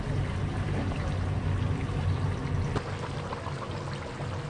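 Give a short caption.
Battered whole chickens deep-frying in a large cauldron of hot oil: a steady, dense sizzling and bubbling.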